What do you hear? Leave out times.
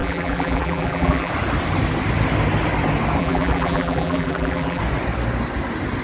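Steady outdoor rumble of road traffic and city background noise.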